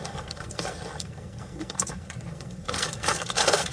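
Plastic food wrapper crinkling as it is handled: a few faint rustles at first, then steady crackling from about three seconds in.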